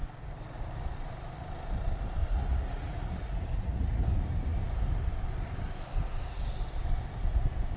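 Riding noise on a moving motorcycle: wind buffeting the microphone over steady engine and road noise.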